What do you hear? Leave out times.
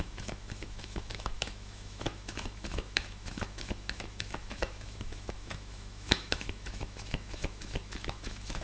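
A deck of oracle cards being shuffled by hand.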